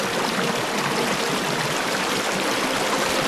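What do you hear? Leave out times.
Creek water flowing, a steady even rush.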